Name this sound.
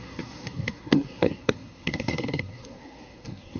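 knocks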